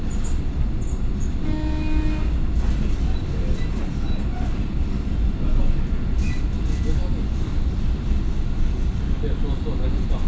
Zhubei City, Hsinchu County - In the compartment
In the compartment, from Liujia Station to Zhuzhong Station, Train message broadcast